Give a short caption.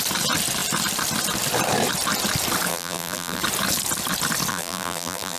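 Gas bubbling and gurgling through water in a homemade hydrogen generator's water bubbler filter, a continuous crackling trickle.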